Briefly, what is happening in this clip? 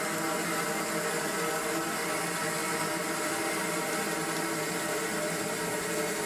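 Standing steam locomotive giving off a steady hiss of steam with a held whine.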